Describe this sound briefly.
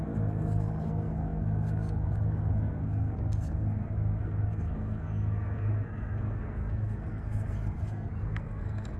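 Steady low engine rumble that pulses slightly.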